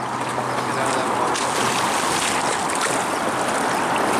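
River water rushing and lapping around a drift boat and its oar blade: a steady hiss with many small splashes, a little louder from about a second in.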